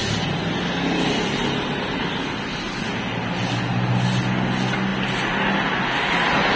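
Street traffic: car and motorbike engines running on the road, with a low engine drone that grows louder about three and a half seconds in as a vehicle comes closer.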